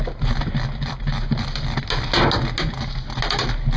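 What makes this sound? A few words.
airsoft gun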